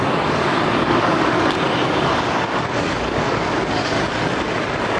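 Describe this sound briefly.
Steady traffic noise of a busy street full of motorbikes, a continuous wash of engines and road noise.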